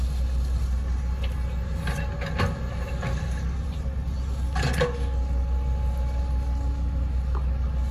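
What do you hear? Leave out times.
Hitachi Zaxis 110 excavator's diesel engine running steadily under digging load, with a low drone.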